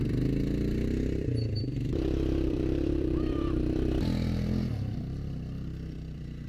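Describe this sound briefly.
Quad bike engine revving as it pulls away, its pitch rising and falling with the throttle.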